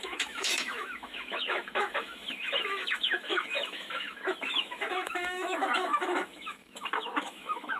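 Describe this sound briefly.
A crowded flock of chickens, young birds among them, clucking and peeping busily and without pause as they feed.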